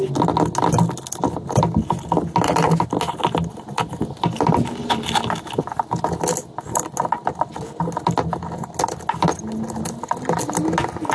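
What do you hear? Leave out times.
Irregular small clicks and rustles of hub-motor wires and their plastic plug connectors being handled and pushed through a hole in the skateboard's truck holder.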